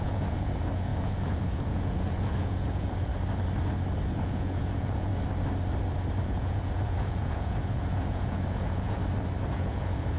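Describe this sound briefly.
Small motorcycle's engine running steadily at cruising speed, with a low, even drone under wind and road noise, heard from on board the moving bike.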